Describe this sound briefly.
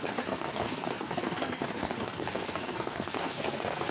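Heavy rain pouring down steadily, a dense patter of drops.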